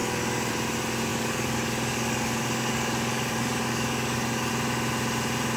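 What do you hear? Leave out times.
Diesel engine of a heavily loaded 14-tyre lorry running steadily at idle.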